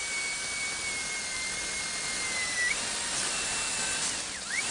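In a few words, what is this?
drill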